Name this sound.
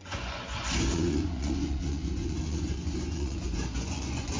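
car engine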